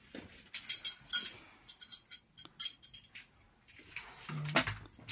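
Small curtain-track brackets and metal hardware clicking and clinking as they are handled on a worktable, with a louder knock near the end.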